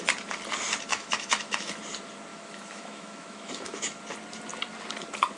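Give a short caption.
English bulldog snapping and chomping at bubbles.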